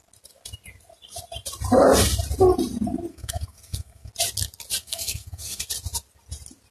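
Gull Terr (Gultair) puppies playing in dry straw: one puppy gives a short, two-part whining cry about two seconds in. Faint rustling and crackling of straw under their paws follows.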